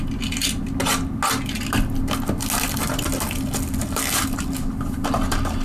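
Foil wrapper of a trading-card pack crinkling and tearing as it is handled and opened by hand, in a quick, irregular run of crackles.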